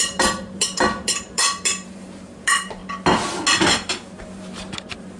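A metal utensil clinking and scraping against a plate and the cooking pot as cut-up beef is put back into the pot: a dozen or so sharp, ringing clinks that thin out over the last second and a half. A faint steady hum runs underneath.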